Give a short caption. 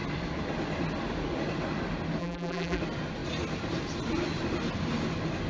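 Freight train cars rolling steadily through a grade crossing, with the clatter of wheels on rail, heard from inside a stopped car.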